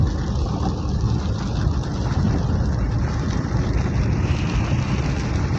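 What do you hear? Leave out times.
A vehicle driving on a wet road in heavy rain, heard from inside the cab: a steady low rumble of engine and road noise with a fast patter of rain on the windscreen.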